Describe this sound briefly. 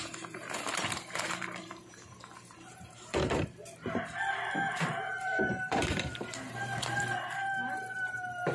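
Broth boiling in a pan with a soft hiss, broken by a few sharp knocks.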